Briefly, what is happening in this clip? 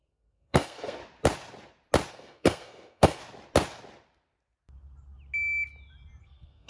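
Firearm shots in three strings of six.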